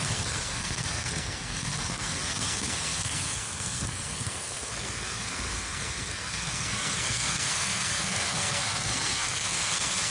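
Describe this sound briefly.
N gauge model train running over sectional track: a steady high-pitched hiss of the small wheels and motor. It grows louder as the train passes close.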